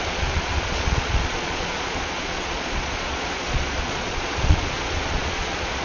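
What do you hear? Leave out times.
Heavy rain pouring steadily onto tree leaves, an even hiss, with low gusts of wind buffeting the microphone now and then.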